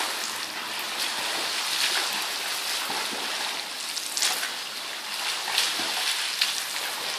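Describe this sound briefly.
Splashing of a swimmer's front-crawl strokes in a pool, an irregular run of splashes that starts loud and grows fainter as the swimmer moves away.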